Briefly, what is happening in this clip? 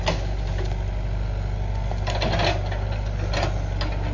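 Hitachi mini excavator's diesel engine running steadily while it digs out tree roots and soil.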